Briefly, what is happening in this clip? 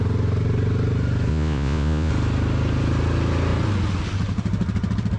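Yamaha Grizzly 700 ATV's single-cylinder engine running steadily under throttle through mud.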